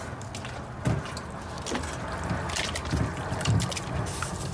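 Raw beef tripe tipped from a plastic bucket into a pot of water, with irregular plops and splashes, the sharpest about three seconds in.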